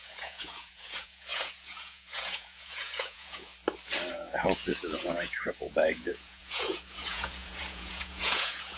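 A plastic shopping bag rustling and crinkling as it is handled and crumpled, in a run of short crackles several times a second.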